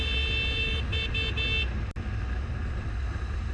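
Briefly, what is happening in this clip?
Heavy low wind and road rumble from riding a motorcycle on the road.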